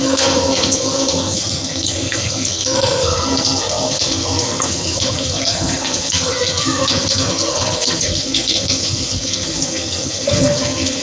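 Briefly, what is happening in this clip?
Paneer cubes sizzling in hot mustard oil in a kadai: a faint, steady hiss with frequent small crackles and pops.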